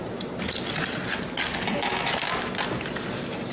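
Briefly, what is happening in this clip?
A person biting into and chewing a crunchy breaded, deep-fried chicken wing (McDonald's Mighty Wing), with crisp crunches in bunches.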